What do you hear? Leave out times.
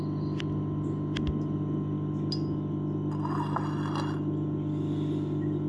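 A steady low hum.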